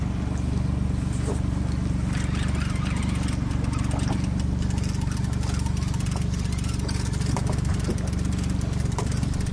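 A small fishing boat's engine running steadily at low speed while trawling: an even low drone, with a few faint ticks over it.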